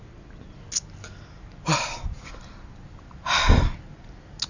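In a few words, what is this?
breathing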